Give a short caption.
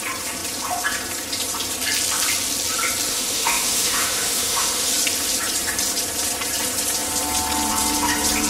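Taps running into washroom sinks: a faint steady hiss of water with scattered small splashes and drips.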